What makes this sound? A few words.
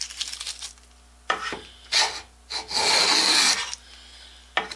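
hand plane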